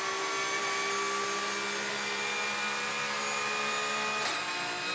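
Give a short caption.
Porsche 911 GT3 Cup (991.2) race car's 4.0-litre flat-six at full throttle, heard from inside the cockpit, pitch climbing through the gears.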